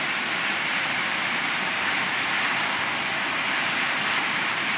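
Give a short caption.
Heavy thunderstorm downpour.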